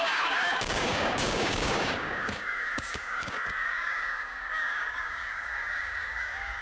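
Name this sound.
gunshot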